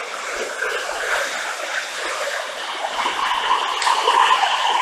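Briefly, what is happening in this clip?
Mountain river rushing over boulders and small rapids, a steady hiss of flowing water.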